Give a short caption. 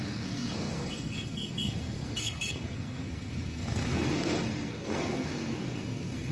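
Several cruiser motorcycles riding past slowly, one after another, their engines running at low revs and swelling as each bike passes close.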